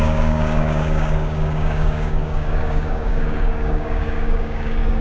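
Rutan Long-EZ's rear-mounted pusher engine and propeller idling steadily on the ground, a constant low hum.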